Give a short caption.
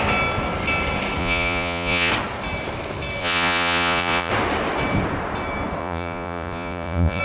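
Reading T-1 4-8-4 steam locomotive No. 2102, heard from a distance, with its bell ringing steadily in even strokes.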